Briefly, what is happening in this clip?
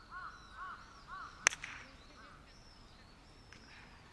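Birds calling and chirping throughout.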